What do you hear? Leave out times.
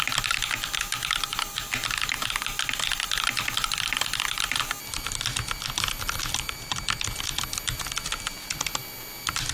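Fast typing on three mechanical keyboards in turn, a dense run of key clacks. First a modded Royal Kludge RK61.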